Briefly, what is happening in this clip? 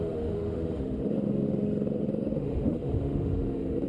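GasGas 300 dirt bike engine idling.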